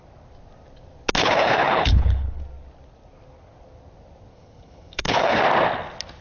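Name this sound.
pistol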